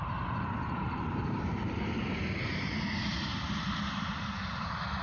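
An aircraft passing at a distance: a steady rushing drone whose tone slowly shifts up and down, over a low rumble.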